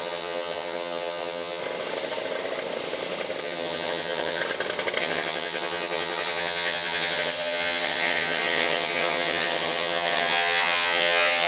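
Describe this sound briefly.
Several small engines of ATVs and vintage snowmobiles running and idling.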